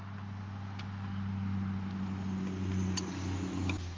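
Steady low engine-like hum starting abruptly, with a few light clicks over it.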